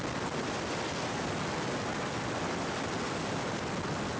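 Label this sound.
wind noise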